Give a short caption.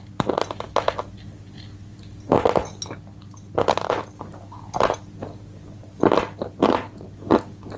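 Close-up crunching as a thin, crisp piece of food is bitten and chewed.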